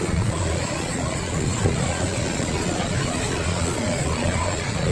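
Steady rushing roar of a large waterfall in flood, heavy muddy water pouring over the falls and churning in the pool below.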